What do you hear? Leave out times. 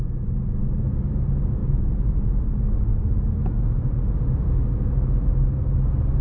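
Mercedes-Benz GLA250's 2.0-litre turbocharged four-cylinder petrol engine running under way, with steady tyre and road rumble, heard from inside the car.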